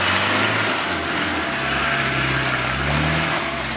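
Land Rover Defender 110's engine running as it drives past on a muddy track. The engine note dips about a second in, rises over the next two seconds, then drops back.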